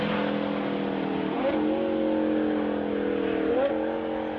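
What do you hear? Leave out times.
Ferrari GTC4Lusso with a Novitec aftermarket exhaust accelerating hard.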